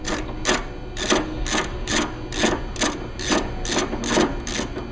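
Ratchet wrench clicking in short bursts about twice a second as it turns a bolt on a motorcycle's rear passenger foot peg mount, stopping near the end.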